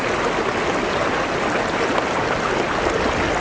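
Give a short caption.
Shallow mountain stream flowing over flat rock slabs, a steady rush of water.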